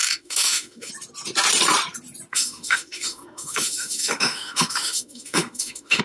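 Eggs being beaten fast in a plastic measuring cup with a fork, a dense rattle that stops about half a second in. Then a louder clatter a little over one and a half seconds in, and scattered clinks and scrapes as the egg is poured into a stainless-steel mixing bowl of shredded enoki mushrooms and vegetables.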